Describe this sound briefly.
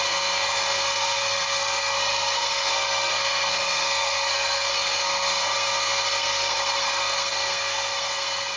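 Bench polishing motor with a buffing wheel running steadily: a constant machine hum and whir.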